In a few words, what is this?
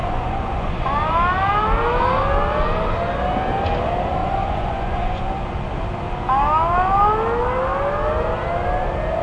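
siren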